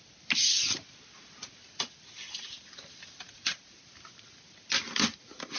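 Handling a CD booklet and a plastic CD jewel case: a short paper slide about half a second in, a few light clicks, then two sharp plastic clacks near the end as the jewel case is handled and set down on the table.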